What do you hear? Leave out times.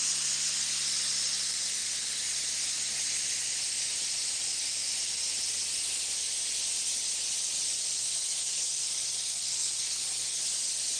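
Compressed air hissing loudly and steadily from a hand-held hose lance, blasting dust off the road surface to prepare it for bitumen, over the steady drone of an engine.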